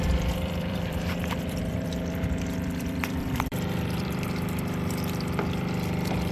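A camper water pump rigged as a jet ski bilge pump runs with a steady electric hum, pumping bilge water that splashes out of the hull outlet. The sound drops out for an instant about three and a half seconds in.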